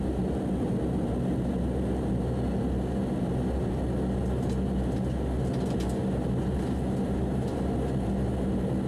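Bombardier Dash 8 Q400's turboprop engines and six-bladed propellers droning steadily with a deep hum, heard from inside the cabin close to the propeller, as the plane rolls out on the runway after touchdown.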